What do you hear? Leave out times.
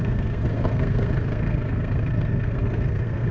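Hidea 15 hp outboard motor on an inflatable boat running steadily at low speed, an even low hum with no change in pace.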